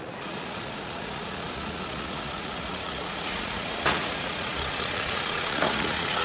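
Van assembly-line factory noise: a steady engine-like running sound with sharp knocks about four, five and six seconds in, growing a little louder near the end.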